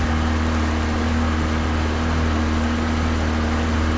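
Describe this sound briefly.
Pontoon boat motor running steadily at medium speed, heard close to the motor: a constant low drone with a steady pitched tone over it, holding the same pitch and level throughout.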